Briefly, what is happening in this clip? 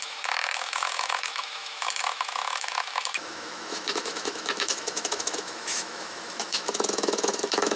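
Kitchen knife chopping onion on a mango-wood cutting board: quick, uneven runs of sharp knife taps against the board.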